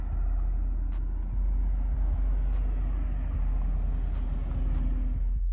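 Lamborghini Huracán Evo's naturally aspirated V10 idling, a steady low rumble that cuts off about five and a half seconds in. Faint ticks come about once a second.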